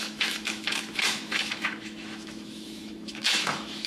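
A run of sharp, irregular clicks and taps, a quick cluster in the first two seconds and a few more near the end, over a steady low hum.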